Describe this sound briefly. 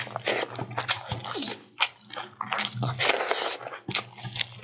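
Close-miked eating sounds: chewing and lip-smacking of rice, chicken and leafy greens, with fingers squishing rice and greens together.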